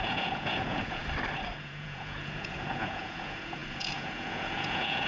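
Bicycle rolling across a ferry's steel ramp onto the shore ramp, with a few sharp clanks as the wheels cross the plate joints, over a low engine hum.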